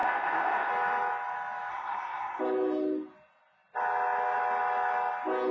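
Train horn blowing two long blasts of a steady multi-note chord as a grade-crossing warning. The first lasts about three seconds and the second starts about four seconds in, with a lower set of notes joining near the end of each blast.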